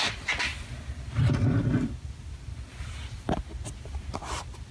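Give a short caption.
Scattered clicks and rustles of hands handling small parts and wires on a workbench.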